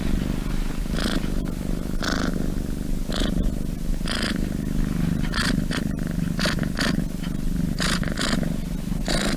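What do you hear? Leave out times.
Domestic cat purring steadily.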